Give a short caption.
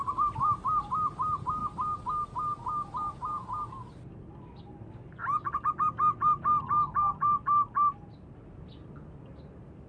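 Zebra dove (perkutut) calling.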